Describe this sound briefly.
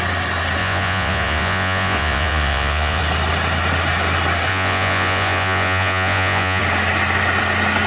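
Komatsu D31P bulldozer's diesel engine running steadily with a deep, even hum.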